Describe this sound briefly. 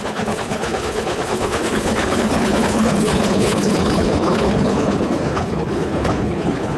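Steam tank locomotive passing at close range with its train.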